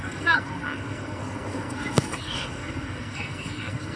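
A football placekicked off a holder: one sharp, loud thud of the kicker's foot striking the ball about two seconds in. Faint voices can be heard in the background.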